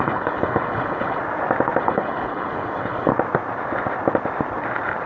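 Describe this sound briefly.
Lapierre mountain bike rolling along a gravel track.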